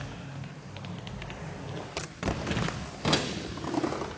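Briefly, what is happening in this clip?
Skateboard wheels rolling over wooden ramps, with several sharp clacks and thuds of the board striking the ramp.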